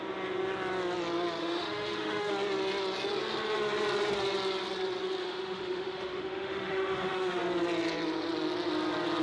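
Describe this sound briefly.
Race car engines passing one after another. Each swells and fades as it goes by, its pitch sliding up and down through gear changes.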